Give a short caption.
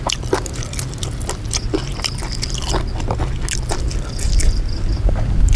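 Close-up mouth sounds of a man eating raw beef with bitter bile dipping sauce and fresh chilies and vegetables: wet chewing and smacking with crisp crunches at an irregular pace.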